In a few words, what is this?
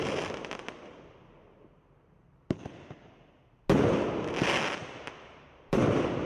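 fireworks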